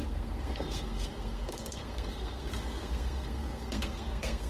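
A handful of sharp, separate clicks from an Apple ADB mouse button, including a quick double-click, as folders and the ClarisWorks application are opened on the Macintosh IIfx. A low steady hum runs underneath.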